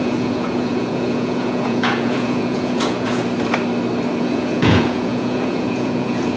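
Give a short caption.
A kitten's paws and claws tapping and knocking on a hollow plastic toy car, a few light clicks.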